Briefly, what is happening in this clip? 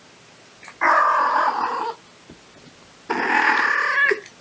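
A cat's voice.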